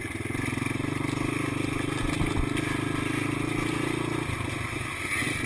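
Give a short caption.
ATV engine running while being ridden over dirt trails. It turns steadily for most of the time.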